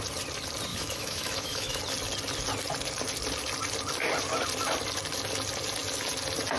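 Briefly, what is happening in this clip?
Thick tomato sauce cooked down in olive oil, bubbling and spluttering in a steel pot while a spatula stirs it. A few sharp knocks sound over it.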